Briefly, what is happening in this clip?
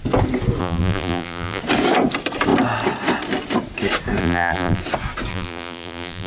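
Hand-work noise in a vehicle engine bay: irregular clicks, knocks and scraping as tools, wiring and plastic parts are handled and rubbed.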